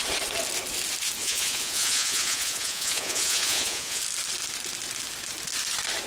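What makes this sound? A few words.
handling noise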